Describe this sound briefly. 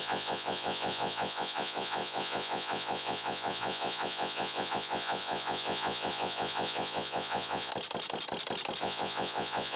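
Stover/Duro AC 1/2 HP antique single-cylinder stationary engine running steadily. Its exhaust beat is loud and evenly spaced, firing without any missed beats.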